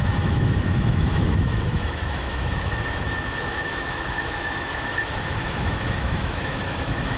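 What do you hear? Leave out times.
Big American semi-trucks driving past, their diesel engines and tyres making a steady low rumble, with wind on the microphone.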